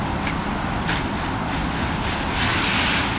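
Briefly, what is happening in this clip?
Scattered light clicks and taps from webbing straps and carabiners being handled as a hammock suspension is hung.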